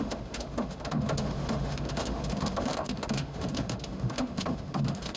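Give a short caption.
Rain and hail hitting a car's roof and windscreen, heard from inside the cabin: a steady hiss of rain with dense, irregular sharp ticks of hailstones.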